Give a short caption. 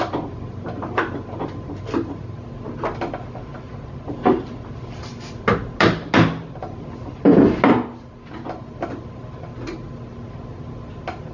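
Mallet knocks and tool clicks on a fiberglass mold as its halves are worked apart with wedges.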